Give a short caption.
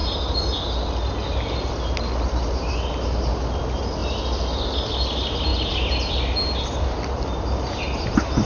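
Outdoor ambience: small songbirds chirping and twittering in the background, with short falling trills now and then, over a steady low rumble.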